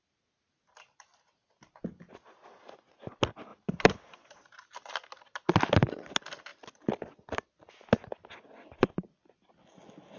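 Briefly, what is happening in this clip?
Plastic toy car and figures being handled and knocked about close to the microphone.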